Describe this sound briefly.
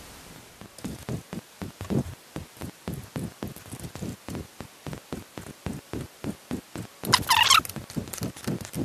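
Hand screwdriver driving screws into a plastic central vacuum hose handle.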